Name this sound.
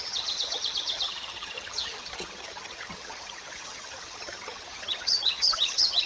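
bird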